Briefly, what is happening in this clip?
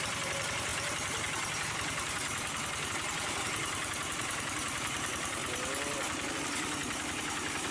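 Single-cylinder diesel engine of a two-wheel hand tractor running steadily as the machine is worked through deep, sticky paddy mud where it keeps getting bogged down.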